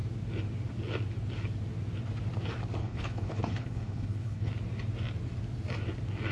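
Dry, crumbly chunks of cornstarch crunching and crackling in short, irregular snaps as they are rummaged in a plastic tub and chewed, over a steady low hum.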